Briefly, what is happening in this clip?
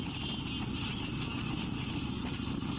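Kawasaki Vulcan 1600's V-twin engine running steadily while cruising at an even speed, with a steady rush of wind and road noise over it.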